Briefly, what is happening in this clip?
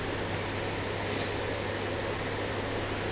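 Steady machine noise: a constant hiss over a low, even hum, of the kind an air conditioner or fan makes.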